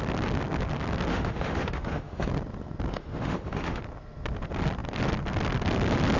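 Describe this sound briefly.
Wind buffeting the microphone of a camera on a moving car, with road noise, swelling and dipping in uneven gusts.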